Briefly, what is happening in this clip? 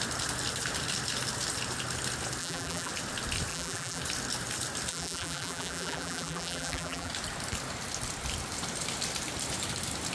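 Moderate rain falling steadily, a dense hiss full of small drop ticks on hard surfaces.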